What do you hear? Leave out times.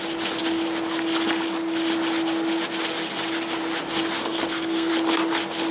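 Nylon softbox fabric rustling and crinkling as hands work it onto the light bank's housing, with a couple of small knocks, over a steady hum.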